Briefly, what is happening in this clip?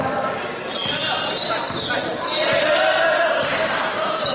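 Basketball game in a gym: the ball bouncing on the hardwood court amid players and spectators calling out, in a reverberant hall.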